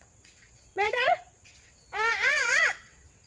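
A young child's voice calling out twice without words, high-pitched and wavering up and down, the second call longer than the first.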